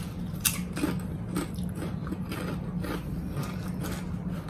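A person crunching and chewing a Doritos tortilla chip, in irregular crisp crunches.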